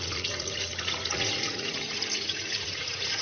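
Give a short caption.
Water poured in a steady stream from a plastic jug into a cooking pot, splashing onto fried chicken pieces and whole spices in the pot.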